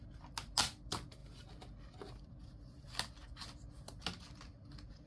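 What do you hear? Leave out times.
Irregular small clicks and taps of a Dell Precision 7760 laptop being worked on by hand, its casing and parts handled, over a low steady hum.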